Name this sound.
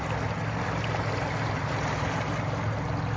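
motorboat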